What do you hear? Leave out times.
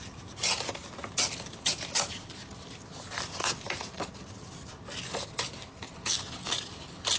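Paper being cut with scissors and handled on a craft desk: irregular short snips, clicks and rustles throughout.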